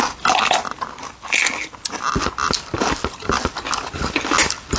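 Close-up chewing and crunching of raw vegetables and rice, many quick irregular crunches and wet mouth clicks.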